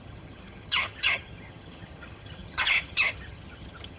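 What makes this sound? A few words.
bird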